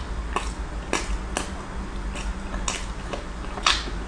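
Close-up chewing of a mouthful of black-coated ice cream bar: sharp crunchy clicks, irregularly about every half second.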